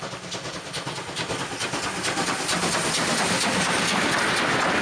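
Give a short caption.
Class 52 two-cylinder 2-10-0 steam locomotive 52 1360-8 passing close by with a train of gravel hopper wagons.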